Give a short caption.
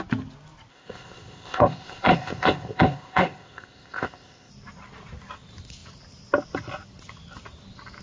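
Blade chopping at bamboo in uneven clusters of sharp strikes.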